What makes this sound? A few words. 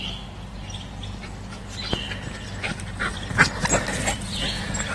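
footsteps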